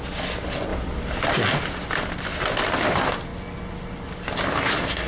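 Large newsprint fanzine pages rustling and crinkling as they are handled and turned to a new spread, in a few separate spells of rustling. A short low sound falling in pitch comes about one and a half seconds in.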